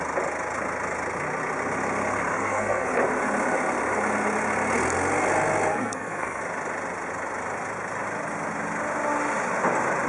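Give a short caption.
Manitou 5-tonne rough-terrain forklift's diesel engine running.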